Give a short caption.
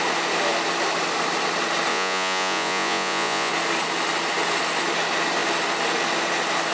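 Tractor hitched to a trailed grape harvester, running steadily at a standstill with a continuous engine hum and mechanical whir.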